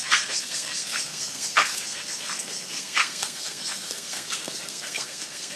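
Dogs panting, with three short sharp sounds about a second and a half apart in the first half.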